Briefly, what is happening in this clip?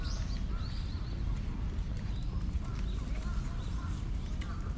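Birds chirping and calling in many short rising-and-falling notes, over a steady low rumble.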